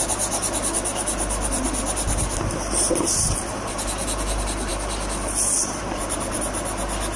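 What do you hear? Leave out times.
Pencil scratching on paper in short drawing strokes, with a few light taps against the paper and table, over a low steady hum.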